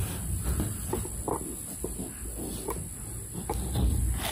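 Domestic pigs snuffling and grunting softly as they eat marshmallows at the fence: a few short, quiet, scattered sounds over a low rumble.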